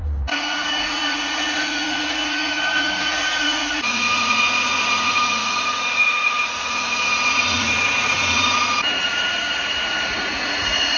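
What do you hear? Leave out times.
Electric rotary polisher running steadily with a spinning pad on car paint: a motor whine over a hiss.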